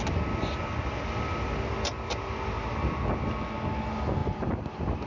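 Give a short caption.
Running sound inside a Seibu 2000 series electric train car moving at speed: a steady rumble of wheels on rail with a few constant hum tones, broken by frequent short knocks.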